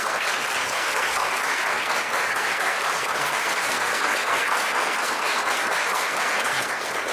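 Audience applauding steadily, a dense patter of many hands; it cuts off abruptly near the end.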